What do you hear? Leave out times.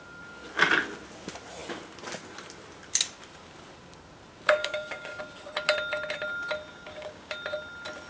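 Metal hand tools clinking and ringing as an Allen key gripped in locking pliers works at the Allen bolts of an engine pulley.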